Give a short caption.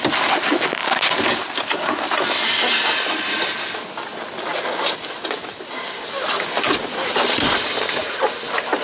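Irish red and white setter puppies suckling at their mother: an irregular run of small wet clicks, snuffles and rustles.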